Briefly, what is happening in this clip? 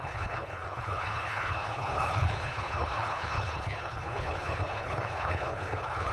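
Airliner jet engines running with a steady noise.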